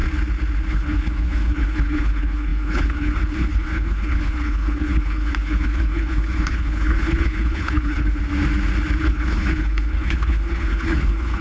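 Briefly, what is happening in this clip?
Skoda Forman car's engine and road noise while driving, a steady drone that holds at an even pitch.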